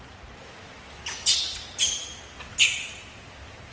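Macaque giving a run of short, shrill squeals, three loud ones about half a second apart, then a faint one near the end.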